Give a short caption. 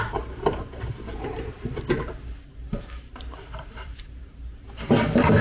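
Small hand tools at work on a wooden box: a screwdriver and loose hinge screws give scattered faint clicks and scrapes.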